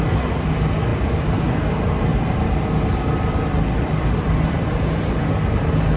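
New York City subway train at a station platform, a steady rumble with a constant low hum.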